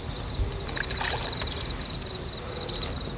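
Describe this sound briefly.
Steady high-pitched chorus of insects.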